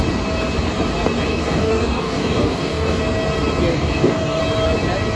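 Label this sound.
airliner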